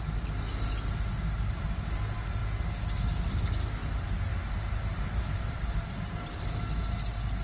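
Wind rumbling on the microphone outdoors, uneven and loudest in the low range, with faint high chirps over it.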